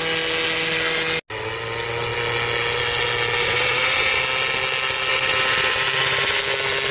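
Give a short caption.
Radio-controlled model autogyro's engine running in flight.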